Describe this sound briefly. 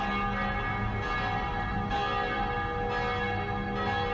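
Several large swinging bronze church bells ringing together in a full peal, their strikes overlapping over long ringing tones.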